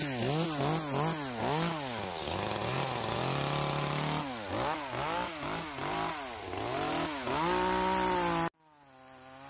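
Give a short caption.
Small gas chainsaw running and cutting into a wooden log, its engine revving up and down under the throttle.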